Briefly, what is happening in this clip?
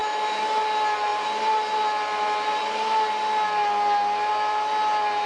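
Router motor running with a steady high whine whose pitch wavers slightly, its bit cutting a spiral groove into a pine cylinder held in a lathe.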